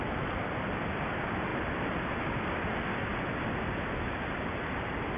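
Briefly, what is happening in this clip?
Steady rushing noise of the sea, even and unbroken throughout.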